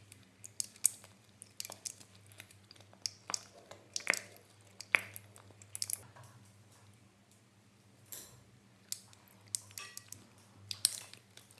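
Water poured in thin streams into a shallow glass dish, heard as irregular small splashes, drips and plinks.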